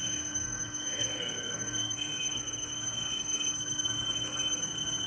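Induction heating furnace whining steadily at a high pitch while heating a steel bar, several held tones at once, over a steady machinery noise.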